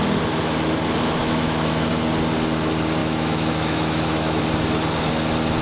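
Light propeller airplane's piston engine droning at a steady pitch, heard from inside the cabin with rushing air noise.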